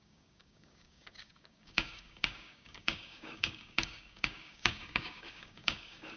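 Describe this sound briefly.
A quiet pause.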